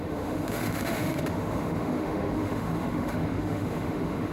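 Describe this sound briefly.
Servis Slimline Supadry 209 reverse-tumble dryer starting up as its timer dial is turned.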